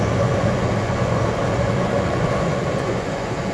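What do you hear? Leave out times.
Four-wheel-drive vehicle's engine heard from inside the cabin while driving on beach sand.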